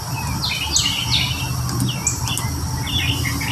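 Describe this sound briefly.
Small birds chirping and calling repeatedly.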